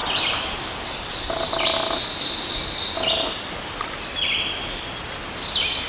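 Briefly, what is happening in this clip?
Songbirds singing in woodland.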